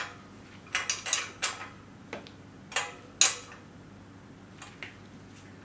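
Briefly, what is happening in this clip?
Small steel studs and nuts clinking against a hand tool and the model Burrell traction engine's cylinder block as the studs are screwed in one by one: irregular short metallic clinks, some in quick runs of several, with pauses between.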